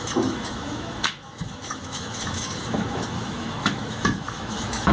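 Wooden rolling pin rolling poori dough on a marble rolling board: a soft steady rolling with a few light clicks, and a louder knock near the end.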